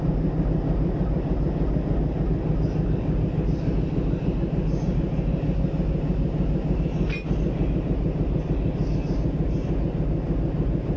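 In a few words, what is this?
diesel locomotive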